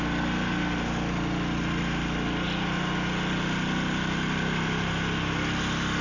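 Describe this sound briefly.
Vehicle engine running steadily at constant speed, an even drone with no revving or gear changes.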